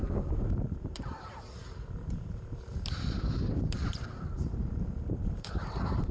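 Lightsaber dueling blades striking each other in several sharp clacks, about a second or two apart, over a steady low rumble of wind and movement on the head-mounted camera's microphone.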